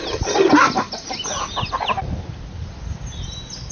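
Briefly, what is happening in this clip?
Chickens clucking.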